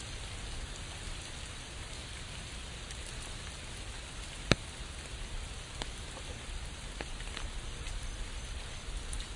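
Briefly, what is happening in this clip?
Rain falling on an umbrella.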